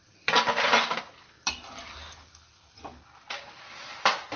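Metal slotted spatula scraping and clinking against the kadai and a steel plate as fried butter murukku is lifted out of hot oil and drained, with bits of oil sizzling. It comes in a few short bursts, the loudest about half a second in and another near the end.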